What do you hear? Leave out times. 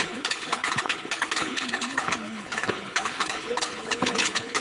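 Footsteps crunching on loose stones and gravel, a dense irregular run of crunches, with several people talking indistinctly.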